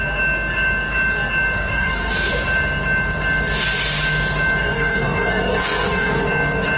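Distant freight train approaching: a low diesel locomotive rumble under steady high ringing tones, with three short hissing swishes.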